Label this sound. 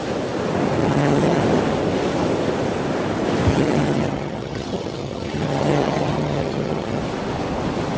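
ocean waves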